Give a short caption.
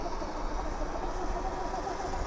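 Electric bike motor whining steadily while riding, a two-tone whine that wavers slightly with speed, over a low rumble of wind and tyres on dirt.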